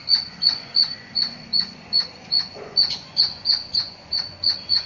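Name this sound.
animal call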